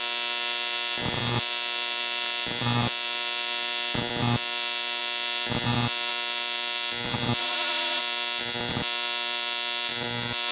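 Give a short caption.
AC pulse TIG welding arc on aluminium from a YesWelder TIG 200P, set to 120 Hz AC.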